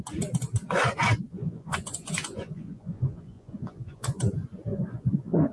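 Typing on a computer keyboard: irregular clusters of key clicks, then a few louder, duller knocks near the end.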